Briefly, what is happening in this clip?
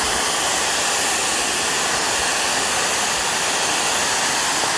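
Steady rushing of a waterfall, a constant hiss of falling water.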